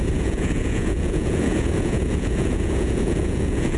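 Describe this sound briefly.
Loud, steady rush of wind buffeting the camera's microphone as a BASE jumper falls from a cliff.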